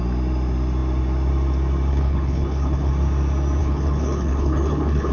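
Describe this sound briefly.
A car driving, its engine running steadily with a low, even drone.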